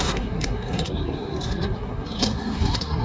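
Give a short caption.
Metal climbing gear on a harness rack, carabiners and cams, clinking and jangling in scattered clicks as the climber moves, over a steady low rumble.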